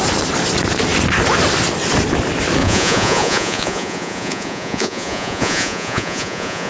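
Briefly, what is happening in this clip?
Heavy canvas tent wall rustling and flapping as it is handled and hung from a vehicle awning.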